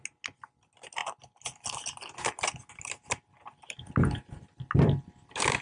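Wrapping paper rustling and crinkling in short bursts as it is folded and creased over the end of a gift box, with a couple of dull knocks on the table about three and a half and four and a half seconds in.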